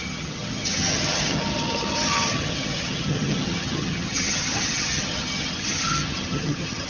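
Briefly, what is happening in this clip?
Fire engine's diesel engine running steadily as it manoeuvres back into its station.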